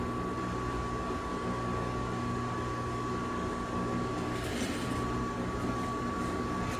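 Industrial sewing machine running as fabric is sewn: a steady motor hum with a thin high whine, and a brief burst of noise about four and a half seconds in.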